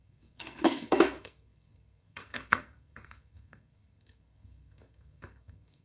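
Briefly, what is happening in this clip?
Plastic LEGO Duplo bricks clicking and clattering as they are handled and pressed onto a Duplo baseplate: irregular sharp clicks, with several short rattling stretches.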